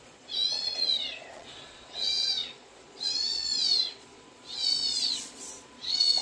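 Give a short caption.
A kitten meowing over and over.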